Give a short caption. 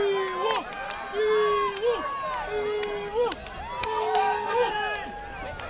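Distant players' voices and calls on an open field.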